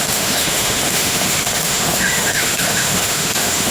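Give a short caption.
Wooden spoon pushing dry granulated sugar around a nonstick frying pan: a steady grainy hiss with many small scattered clicks and scrapes.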